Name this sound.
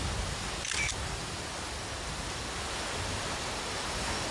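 camera shutter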